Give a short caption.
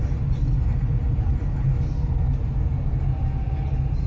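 Dubai Metro train running along its track, heard from inside the carriage: a steady low rumble with a faint whine over it.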